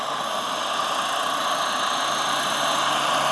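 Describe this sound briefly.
Turbine-powered 1:5 scale Bell AH-1W Super Cobra RC model helicopter, with a Jakadofsky PRO X turbine, flying past.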